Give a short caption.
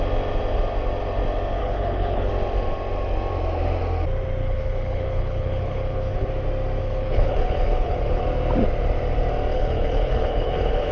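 BMW F700GS motorcycle's parallel-twin engine running steadily at low speed as the bike rolls along.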